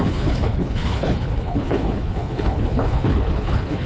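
Passenger train running along the track, heard from aboard: a steady low rumble with the wheels clacking irregularly over the rails.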